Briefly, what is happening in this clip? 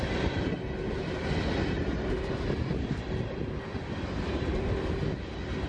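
Loaded freight cars (tank cars and covered hoppers) rolling past close by: a steady rumble of steel wheels on rail with a repeating clickety-clack as the wheel trucks pass.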